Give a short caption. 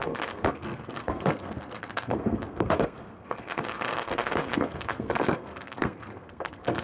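Fireworks going off: an irregular series of sharp bangs and pops, about a dozen louder reports spread through, over a continuous crackle.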